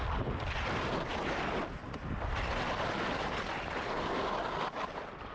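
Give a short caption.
Skis scraping over icy, hard-packed moguls, a loud, uneven rushing scrape with a deep rumble.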